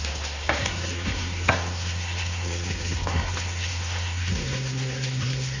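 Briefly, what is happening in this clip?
Chicken searing in avocado oil in a skillet, a steady sizzle, with a few sharp knocks of a chef's knife cutting through onion and jalapeño onto a bamboo cutting board.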